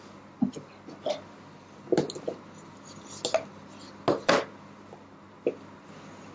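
Small objects being handled and set down, a cup and a small cardboard box among them: a scattering of light knocks and clicks, the two loudest close together about four seconds in.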